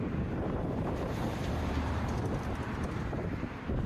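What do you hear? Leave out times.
Strong wind buffeting the microphone of a camera carried on a moving bicycle, a steady low rumble that never lets up, with road traffic passing alongside in the later part.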